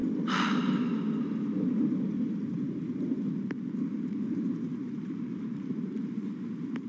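Steady rain falling, heard as an even hiss with no rhythm. About half a second in there is one short vocal sound from the man, and later a couple of faint drip-like ticks.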